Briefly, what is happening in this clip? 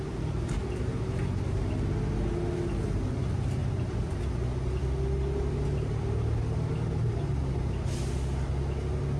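Cabin sound of a 2020 New Flyer XN35 natural-gas transit bus under way: its Cummins Westport L9N engine and Allison automatic transmission drone as the bus accelerates.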